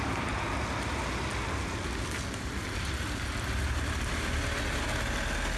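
Street traffic noise, getting a little louder near the end as a vehicle approaches, with wind rumbling on the microphone.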